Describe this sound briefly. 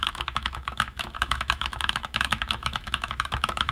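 Fast continuous typing on a Keychron K14 mechanical keyboard with Gateron Red linear switches: a dense stream of keystroke clacks.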